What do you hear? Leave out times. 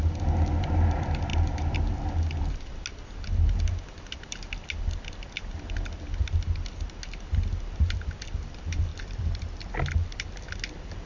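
Underwater sound picked up by a GoPro in its waterproof housing: scattered sharp clicks and crackles with low knocks and rumble.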